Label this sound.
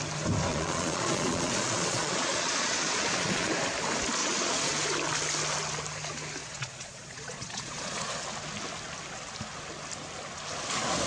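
waves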